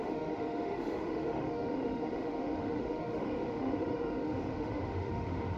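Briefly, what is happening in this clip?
Thomson–East Coast Line metro train running through a tunnel, heard from inside the front car: a steady rumble of wheels on rail under a constant whine.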